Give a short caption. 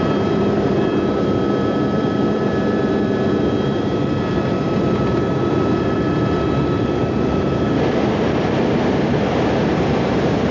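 Steady engine and rotor drone of a tour helicopter heard from inside the cabin, with a few constant whining tones over the rumble.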